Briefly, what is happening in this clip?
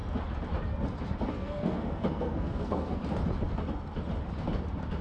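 Passenger train rolling along the track, heard from an open-sided car: a steady rumble of wheels on rail with an irregular rattling clickety-clack.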